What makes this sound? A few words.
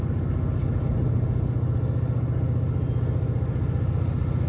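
diesel locomotive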